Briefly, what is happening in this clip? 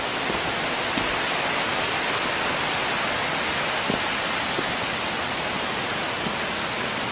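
Steady rushing of a waterfall and its rocky stream, an even hiss with no pauses.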